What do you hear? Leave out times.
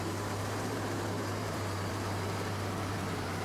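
Heavy construction machinery engine running steadily, a constant low hum.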